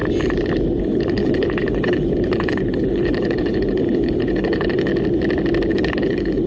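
Steady road and tyre noise from a car driving at highway speed, with a faint steady high whine and light irregular ticks over it.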